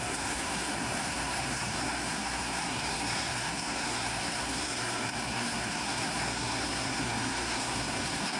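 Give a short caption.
Diesel machinery engine running steadily under work.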